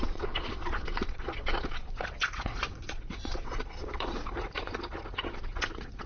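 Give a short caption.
A person eating close to the microphone.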